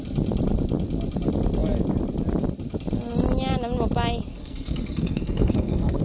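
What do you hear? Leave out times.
Two-wheel walking tractor's single-cylinder diesel engine running steadily as it works the wet rice field.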